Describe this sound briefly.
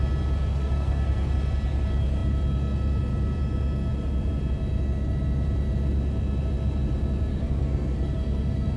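Helicopter in flight heard from inside the cabin: a loud, steady low drone of rotor and engine, with a steady high whine laid over it.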